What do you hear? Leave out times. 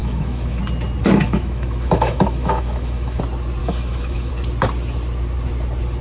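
Small ornaments being picked up off a shelf and handled: a few separate knocks and clacks.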